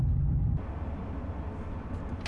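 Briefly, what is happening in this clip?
Inside the cab of a 2020 GMC Sierra AT4 HD pickup driving on rough pavement: steady low road and drivetrain rumble, with no clunk from the newly replaced steering intermediate shaft.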